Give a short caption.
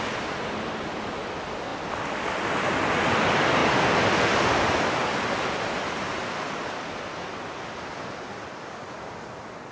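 Sea surf breaking and washing on a sandy cove.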